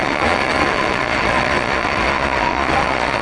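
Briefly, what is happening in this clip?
Murmur of voices over a steady background rush.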